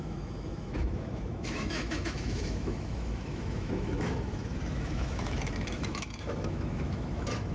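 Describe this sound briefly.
Clicks, rattles and knocks of a vending machine being worked by hand, with a banknote fed into its note slot, over a steady low hum.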